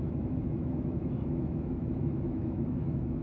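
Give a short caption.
Steady airliner cabin noise at cruise: the even, deep rush of engines and airflow heard from inside the cabin, unchanging throughout.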